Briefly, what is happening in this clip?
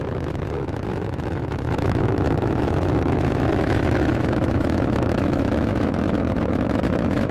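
Falcon 9 first stage's nine Merlin engines heard from the ground during ascent: a dense, loud rumble shot through with crackle.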